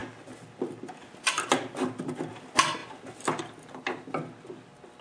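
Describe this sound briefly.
Steel box-end wrench clinking against a 9/16 lock nut and the transmission side plate of an MTD snowblower as the nut is tightened in short strokes, the wrench lifted and reset on the nut between turns, while the shaft is held with an adjustable wrench. About a dozen short metallic clinks come at uneven spacing.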